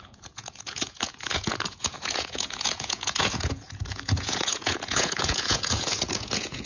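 Shiny wrapper of a 1998 Collector's Choice baseball card pack crinkling and tearing as it is pulled open by hand: a dense run of sharp crackles that starts about a second in.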